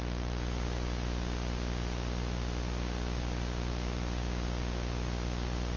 VHS VCR hum A
VHS Hum made in audacity when playing around with frequencies
80s, tape, vcr, vhs